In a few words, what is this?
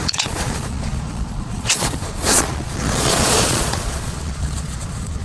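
pistol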